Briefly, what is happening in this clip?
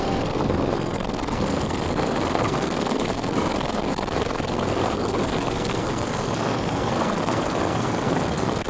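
Bell 412 helicopter heard from inside its cabin: its twin turbine engines and rotor running steadily.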